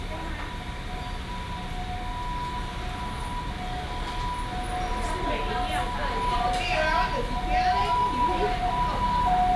嘉義第一名火雞肉飯, 前金區Kaohsiung City - Turkey rice restaurant
Turkey rice restaurant, Traffic sound, birds sound
Binaural recordings, Sony PCM D100+ Soundman OKM II